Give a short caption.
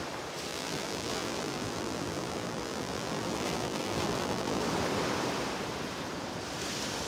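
Gulf of Mexico surf breaking and washing up on a sandy beach.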